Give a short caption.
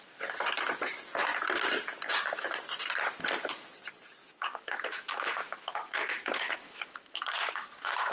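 A sheet of origami paper being handled and folded: crinkling, rustling and crisp creasing.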